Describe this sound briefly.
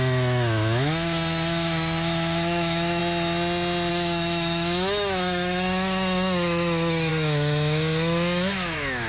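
Two-stroke chainsaw cutting through a cherry log at high revs under load, its pitch sagging and lifting as the chain bites.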